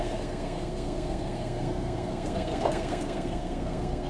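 Water pouring steadily out of a hose attached to a laundry faucet, draining the last pressure out of the shut-off supply line.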